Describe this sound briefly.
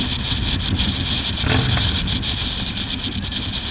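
Steady rumble and wind noise on the microphone of a moving vehicle.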